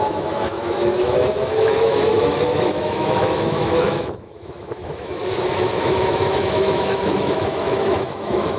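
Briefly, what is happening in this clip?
British Rail Class 313 electric multiple unit accelerating away from a station, its traction motors whining and rising in pitch over rail noise.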